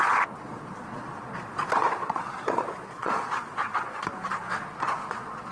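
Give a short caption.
Tennis rally on a clay court.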